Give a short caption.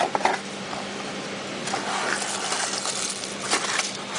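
Hands unpacking a cardboard box: bubble wrap and plastic packaging crinkling and rustling in irregular bursts, with cardboard scraping and rubbing. A steady low hum runs underneath.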